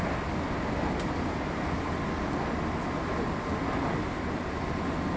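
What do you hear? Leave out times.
Running sound of a JR West 225-0 series electric multiple unit heard from inside the passenger car at speed: a steady rumble of wheels on rail.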